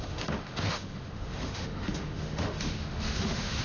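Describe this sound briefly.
Steady low rumble, with about a dozen sharp knocks and clicks scattered through it.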